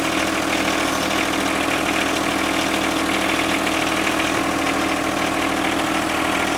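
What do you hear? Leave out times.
John Deere 1-series subcompact tractor's three-cylinder diesel engine running steadily at idle.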